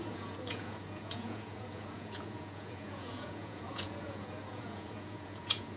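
A short slurp of thin tamarind sour soup sipped from a bowl, followed by scattered small sharp clicks and smacks of eating by hand and chewing, the sharpest about five and a half seconds in. A low steady hum underlies it.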